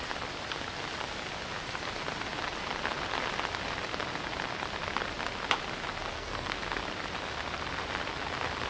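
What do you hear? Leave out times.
Steady rain falling, an even hiss with scattered sharp drops ticking.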